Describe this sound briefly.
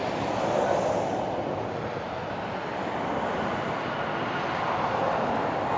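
Airbus A320 jet engines on a landing approach: the whine and rumble grow steadily louder as the airliner closes in and peak as it passes close by.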